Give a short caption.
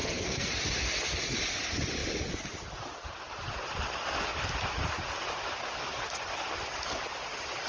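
Wind buffeting the microphone over a steady rushing hiss.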